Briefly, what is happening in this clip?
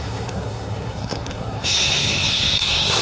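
Handheld gas lighter.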